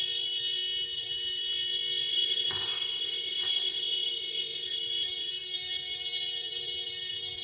Soundscapes > Urban
Car fire burning tires explosion horn
Sound of a car on fire at night : intense crackling flames, tires bursting one by one, and a continuous car horn that stops due to heat. Recorded from my apartment, at the window, with a smartphone microphone (Samsung Galaxy S22), across the street (I called the firemen immediately, just to be safe). Note : Audio comes from a video sped up x2, resulting in faster and slightly higher-pitched sounds.